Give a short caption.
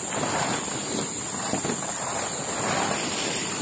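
Forest insects droning steadily at a high pitch, over rustling footsteps and handling noise with scattered sharp clicks and knocks.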